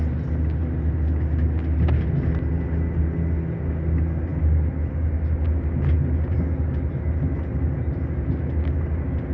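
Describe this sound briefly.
Steady low engine and road rumble from inside a moving vehicle, with a few sharp knocks over it.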